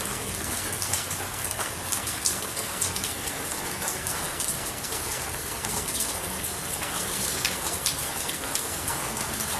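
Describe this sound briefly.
Steady rain falling, an even hiss with many small drop hits scattered through it.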